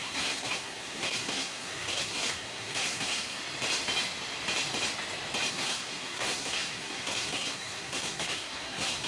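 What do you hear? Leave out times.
Wheels of a long container freight train clattering over the rail joints as it passes at speed, in a quick, even clickety-clack.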